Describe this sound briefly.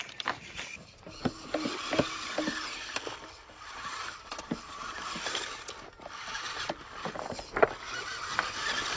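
Small electric RC rock crawler driving over loose rounded pebbles: a steady noise from the running car with frequent clicks and clatters of stones under its tyres.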